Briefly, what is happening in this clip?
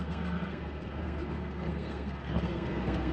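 Bus engine droning steadily with road and wind noise, heard from inside the cabin.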